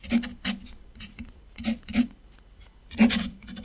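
Steel fountain pen nib scratching across textured watercolour paper in a run of short strokes as a signature is written, the longest and loudest stroke about three seconds in.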